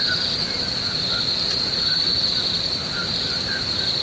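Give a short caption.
Night-time ambience of crickets trilling steadily at a high pitch.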